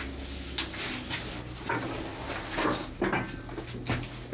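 Large woven plastic sacks rustling and bumping as they are gripped, lifted and set down: a string of short, sharp rustles and thuds, the loudest about two and three seconds in.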